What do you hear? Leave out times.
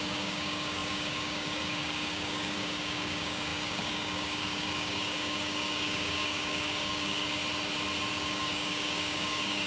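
Steady machine whir from a motor running continuously, with a constant low hum and a hiss over it.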